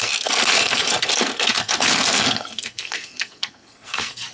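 Plastic vegetable bag crinkling as its carrots and baby red potatoes are emptied into the slow cooker. The crinkling stops about two and a half seconds in, leaving a few light clicks.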